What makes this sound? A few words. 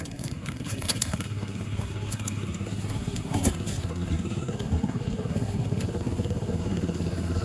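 engine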